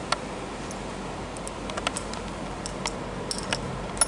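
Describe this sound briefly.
Steady room hiss with scattered light clicks and taps at uneven intervals.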